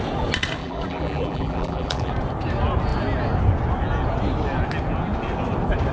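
A softball bat strikes the ball once with a single sharp crack about half a second in. A fainter knock follows about two seconds in.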